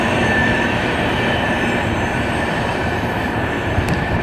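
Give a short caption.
Freight train of covered hopper cars rolling away, its rumble fading steadily.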